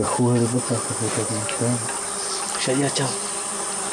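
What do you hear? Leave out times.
Flying insects buzzing.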